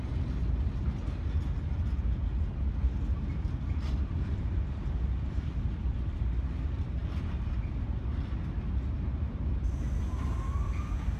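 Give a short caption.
Freight train of hopper wagons rolling past with a steady rumble of wheels on rail.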